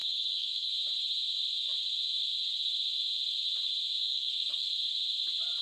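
Steady, loud, high-pitched drone of an insect chorus, with faint short scrapes and rustles of hands working soil.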